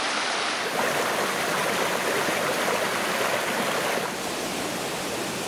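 Cascading water rushing steadily, changing slightly in tone about a second in and again a little after four seconds.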